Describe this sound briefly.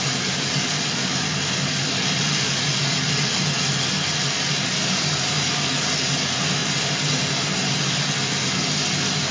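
Glass lathe burner flames giving a steady rushing hiss.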